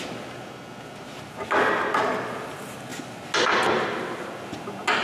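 Metal tools and tool parts knocking and clattering as they are handled at a bench vise and set down on the workbench. There are single sharp clanks about one and a half seconds in, a pair of them midway, and a quick cluster near the end.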